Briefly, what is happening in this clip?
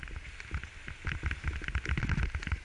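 Mountain bike descending a rough gravel trail: wind buffeting the helmet-mounted camera's microphone, with the tyres crunching over loose stones and the bike rattling in quick clicks.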